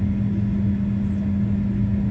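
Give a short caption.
Cabin noise inside a Boeing 737-800 taxiing on its CFM56-7B engines at low power: a steady drone with a strong low hum.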